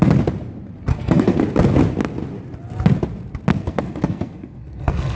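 Fireworks display: many sharp bangs and booms in quick clusters about a second apart, with a low rumble between them.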